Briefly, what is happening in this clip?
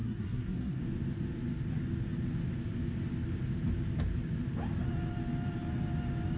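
Steady low rumble inside the cabin of a Boeing 787-9 on the ground, with faint steady tones and a few faint clicks.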